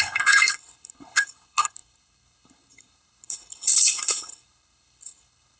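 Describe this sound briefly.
Metal clinking and rattling as a steel seal-driver tool is set onto a crankshaft seal in an aluminium engine crankcase, a couple of light ticks.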